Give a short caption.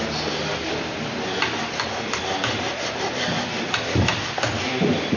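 Hand tools working wood: a steady rubbing, rasping noise.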